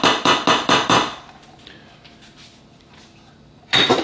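Wire whisk clinking against a stainless steel mixing bowl, about four strokes a second, as cornstarch is stirred into seasoned flour; the strokes stop about one and a half seconds in. A short clatter comes near the end.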